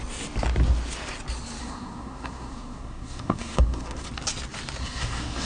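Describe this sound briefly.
Sheets of paper being handled and shuffled, crinkling and rustling with scattered soft clicks and taps.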